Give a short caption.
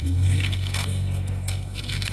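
A knife cutting around the rind of a pink marsh grapefruit: faint scraping and tearing of the peel.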